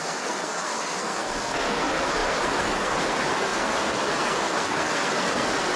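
Shallow, rocky creek water flowing and babbling over stones in a steady rush, which gets louder about one and a half seconds in.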